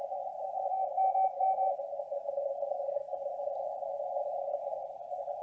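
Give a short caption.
Icom IC-751A HF transceiver receiving Morse code (CW) through its narrow CW filter, which admits only a band of hiss.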